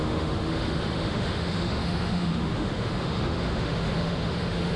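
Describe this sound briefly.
Racing motorcycle engine running hard on track, with steady wind and road rush from the onboard camera.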